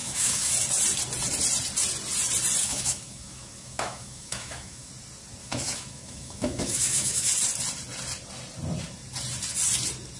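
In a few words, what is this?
frying paratha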